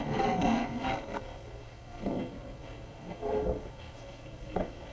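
Hand saw cutting through a wooden plank in even back-and-forth strokes, about three a second, stopping about one and a half seconds in. A few short, unclear sounds follow later.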